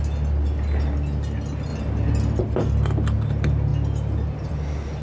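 Beer glass set down on a glass-topped table: two sharp clinks just before two and a half seconds in, over a low steady hum.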